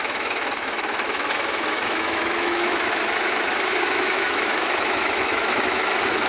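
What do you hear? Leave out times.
Farm tractor engine running as the tractor drives along in third gear.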